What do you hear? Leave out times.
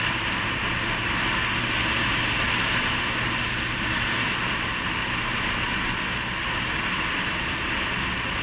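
Motorcycle engine running steadily while riding along a road, under a continuous rush of wind and road noise.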